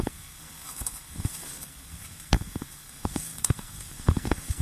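A ferret's claws tapping and scrabbling on a laminate floor as it rolls over and scampers about: scattered, irregular light clicks.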